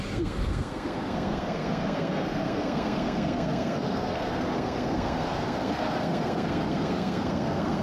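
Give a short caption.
Ocean surf rushing and churning around a GoPro held in the waves.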